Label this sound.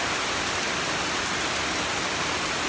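rain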